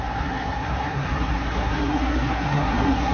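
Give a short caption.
Twin-section mainline diesel locomotive, which the spotter takes for a 2TE10, approaching and passing. Its diesel engines drone with several steady tones that grow louder to a peak.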